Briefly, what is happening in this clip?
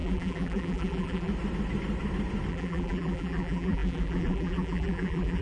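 WDG-3A diesel locomotive's engine running close by with a steady, deep throbbing beat.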